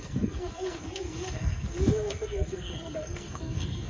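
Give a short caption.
People talking quietly, with irregular low thumps and rustling from a hand-held camera being carried.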